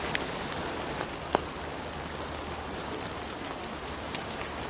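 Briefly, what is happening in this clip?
Steady rain falling on woodland.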